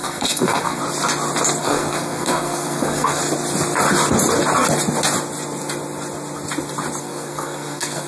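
Dog play-wrestling with another pet on a vinyl floor: scuffling and claw clicks, short whining dog noises, and a louder thump about four and a half seconds in.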